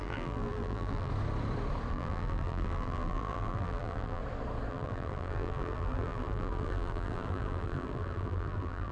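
BMW R1200GS boxer-twin engine running at low speed in city traffic, a steady low rumble heard from the bike itself. Near the end a police siren starts, wailing quickly up and down about three times a second.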